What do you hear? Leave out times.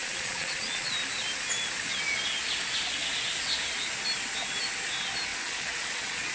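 Shallow stream water running over rocks in a steady rush, with small birds chirping now and then.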